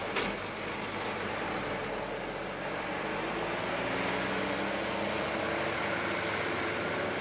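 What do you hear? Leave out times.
Large diesel tractor engines working as they push and pack corn silage, their pitch rising and falling as they load up and ease off.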